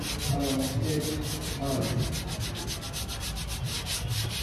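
Sandpaper rubbed back and forth by hand over body filler on a car's running board, in quick, even strokes of about five or six a second: the putty over the repaired dents being sanded flat.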